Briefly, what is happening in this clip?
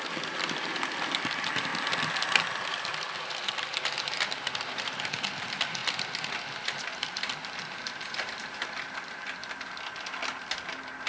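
OO gauge model multiple unit, a two-car Bachmann class 108 DMU in Network SouthEast livery, running on the layout: a dense patter of wheel clicks over rail joints and pointwork with a faint steady motor whine.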